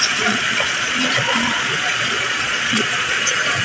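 Kitchen tap running in a steady stream into a clay pot of leftover broth in a stainless steel sink, a continuous even splashing hiss.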